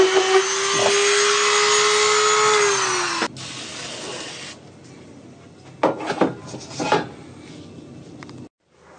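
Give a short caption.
A small high-speed rotary tool grinding the plastic on the inside of a cracked car bumper, its motor giving a steady high whine.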